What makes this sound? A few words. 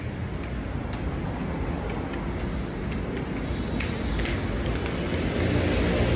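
traffic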